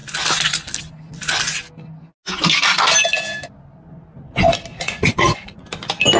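Fruit, ice cubes and jelly tipped from a scoop into a glass in several short bursts of clinking and clattering. The ice rings against the glass about two and a half seconds in.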